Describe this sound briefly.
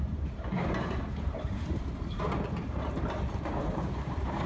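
High-reach demolition excavator at work on a concrete silo wall.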